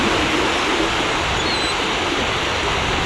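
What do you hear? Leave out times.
Sea surf washing onto a sandy beach: a steady, unbroken rush of breaking and receding waves, with wind buffeting the microphone in a low, uneven rumble.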